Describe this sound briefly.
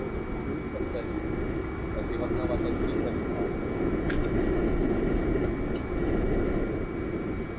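Tennis court ambience: a steady background rumble with indistinct distant voices and a few isolated sharp knocks.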